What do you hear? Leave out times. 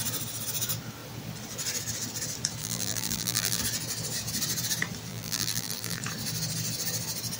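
Coloured pencil scratching faintly over paper in steady shading strokes, over a low steady hum.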